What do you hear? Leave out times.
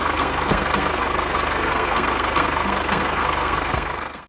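Tractor engine running steadily with a regular low knock.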